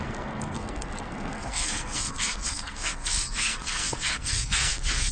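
Stiff deck brush scrubbing wet concrete paving stones to get chalk off, in quick back-and-forth scratchy strokes, about three a second, starting about one and a half seconds in.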